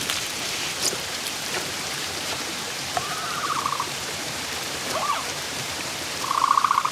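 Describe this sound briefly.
Heavy rain falls steadily while a Dilophosaurus gives trilling, warbling calls.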